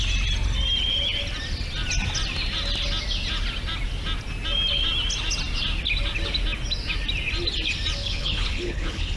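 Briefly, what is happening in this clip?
A chorus of small songbirds singing and chirping.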